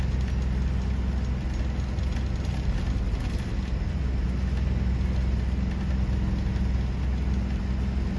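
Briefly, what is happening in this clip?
Bus engine and road noise during the ride: a steady, unbroken low drone with a constant hum, without any change in speed or pitch.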